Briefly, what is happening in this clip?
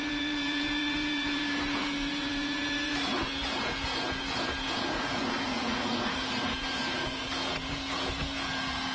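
Vacuum cleaner running steadily as its hose nozzle is worked over a fabric car seat: a constant motor hum with rushing air, shifting slightly in pitch a few times.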